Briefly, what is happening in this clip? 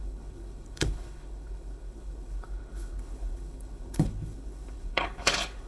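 Plastic shrink wrap on a vinyl record jacket being picked at and torn open with fingernails.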